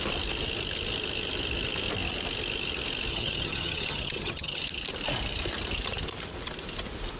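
Gravel bike rolling along a gravel track: a steady tyre rumble with scattered sharp clicks and rattles from stones and the bike.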